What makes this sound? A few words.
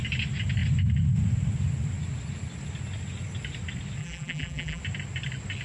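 cricket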